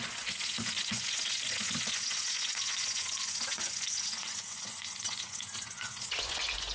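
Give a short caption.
Fish steaks frying on high heat in hot oil in a stainless steel pot.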